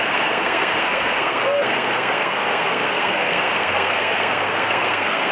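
Two-tiered waterfall pouring into a rock pool, a steady rush of falling water.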